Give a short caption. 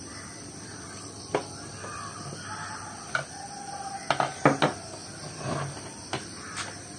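Irregular sharp clicks and knocks of hand work on the plastic case of an LED emergency lamp.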